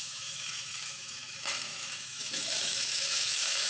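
Diced onion, celery, carrot and garlic sizzling as they sauté in oil in an enamelled Dutch oven. A single sharp click about one and a half seconds in. The sizzle grows louder about halfway through as more oil is added.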